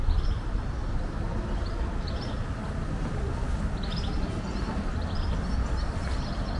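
Outdoor ambience: a steady low rumble with faint, short bird chirps now and then.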